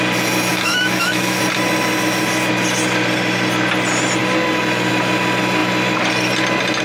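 John Deere 1025R's three-cylinder diesel engine running steadily while driving the 260B backhoe's hydraulics, with the steel bucket scraping and knocking against stony dirt several times.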